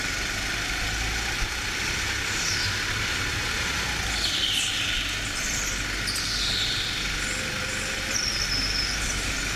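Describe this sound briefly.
Racing kart heard from onboard, its motor running steadily at speed while the tyres squeal on the polished indoor floor in short high-pitched glides, several times through the corners.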